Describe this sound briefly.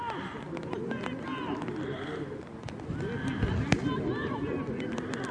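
Indistinct shouting and chatter from several young rugby players and people on the touchline, voices overlapping without clear words, with a few sharp knocks scattered through.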